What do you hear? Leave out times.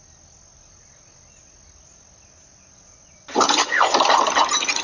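Crickets chirring in a steady high trill.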